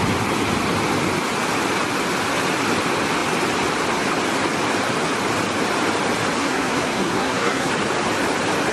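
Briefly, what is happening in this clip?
Waterfall rushing: a loud, steady wash of falling water.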